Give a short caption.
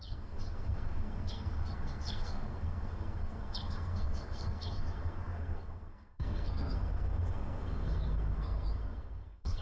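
Small birds chirping in short, quick clusters over a steady low wind rumble on the microphone.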